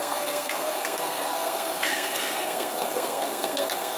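Food sizzling steadily in a hot wok over a gas burner, with a few sharp clinks of the metal ladle against the wok.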